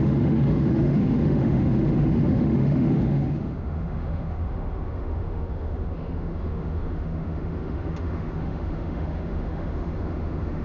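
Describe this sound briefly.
Steady cabin noise of a Boeing 737-8 in cruise: an even low roar of engines and airflow.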